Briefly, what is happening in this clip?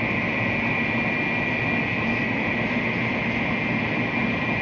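Steady cabin noise inside a THSR 700T high-speed electric train at speed: a constant rumble and rush with a steady high whine above it.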